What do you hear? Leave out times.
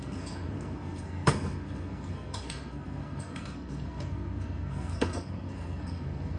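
Clinks and knocks of cups and metal coffee gear being handled on a stainless-steel counter.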